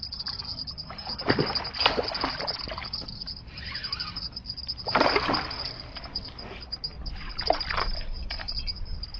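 Water splashing and sloshing in several irregular bursts as a hooked fish thrashes at the surface while it is drawn to the bank and netted.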